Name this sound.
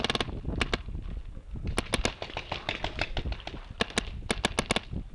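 paintball marker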